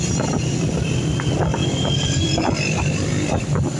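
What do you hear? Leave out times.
Honda CG 125's single-cylinder four-stroke engine running steadily while riding, with wind rushing over the microphone.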